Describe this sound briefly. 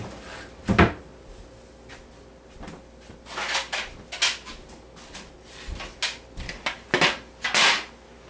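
A table fork pricking the top crust of an unbaked apple pie: irregular soft clicks and scrapes from the tines, in bunches of quick strokes.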